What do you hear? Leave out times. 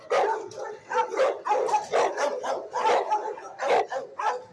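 Dogs barking over and over, in quick runs of barks with short gaps between them.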